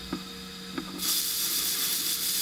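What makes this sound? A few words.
sandblaster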